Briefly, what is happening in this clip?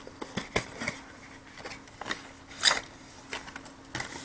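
Small cardboard box being opened by hand.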